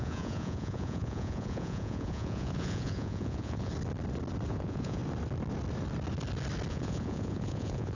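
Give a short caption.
Steady drone of a vehicle's engine and road noise while driving at speed, heard from inside the vehicle, with the low rumble loudest and no change in pace.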